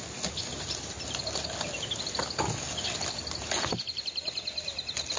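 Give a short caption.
Long-tailed shrike nestlings begging from the nest: long runs of rapid, high-pitched chirping notes. Leaves rustle, with a few sharp clicks from the nest and palm fronds being handled.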